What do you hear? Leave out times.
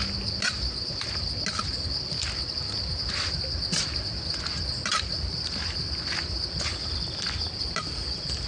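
Steel ladle knocking and scraping in a wok while stir-frying shredded banana blossom and cow stomach, with sharp clinks at irregular intervals. Insects chirr steadily at a high pitch underneath.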